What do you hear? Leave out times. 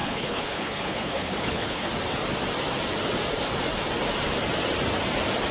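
Stream water rushing steadily over a bare rock slab at the top of a waterfall, where it spills over the cliff edge.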